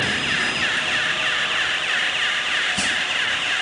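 Automatic cling film rewinding machine running steadily: a loud, dense mechanical noise with a fast repeating pattern, and a short knock a little after two and a half seconds in.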